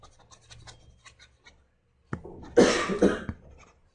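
A person coughs about two and a half seconds in, a short harsh burst that is the loudest sound here. Before it come faint light taps of a stylus on a tablet screen.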